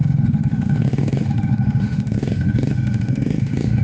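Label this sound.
motorcycle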